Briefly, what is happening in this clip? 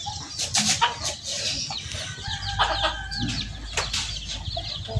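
Chickens clucking quietly now and then, with scattered light clicks and scratches.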